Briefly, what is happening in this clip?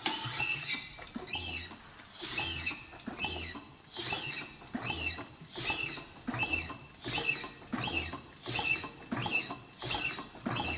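1905 MAN DM10 single-cylinder diesel engine starting.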